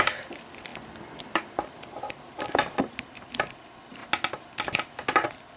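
Hands handling and uncoiling USB cables: irregular clicks and taps of the plastic plugs against the desk, with light rustling of the cable, most of them in the first half-second.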